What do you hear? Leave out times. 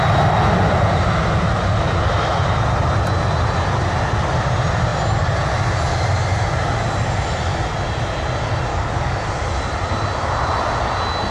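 Boeing 767-200ER's twin turbofan engines on the takeoff roll: a loud jet roar with a steady high whine.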